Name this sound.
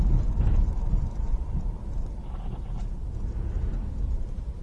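car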